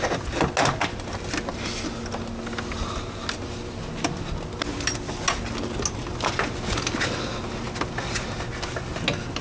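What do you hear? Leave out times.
Socket ratchet clicking in short quick runs as the throttle body bolts are backed out, with scattered knocks and rubbing of the metal parts and tools being handled.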